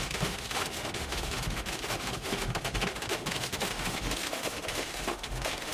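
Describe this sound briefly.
Heavy rain and hail hitting a car's roof and windscreen, heard from inside the cabin: a loud, unbroken clatter of many small hard hits over a rain hiss.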